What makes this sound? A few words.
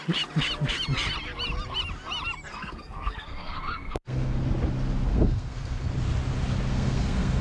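gull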